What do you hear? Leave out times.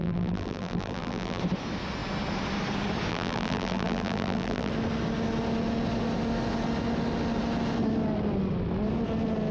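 Rotax DD2 kart's 125 cc single-cylinder two-stroke engine at racing speed, heard onboard.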